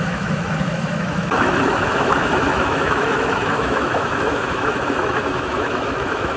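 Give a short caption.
Muddy clay water running steadily through a channel and into a settling pit, with a steady low hum beneath.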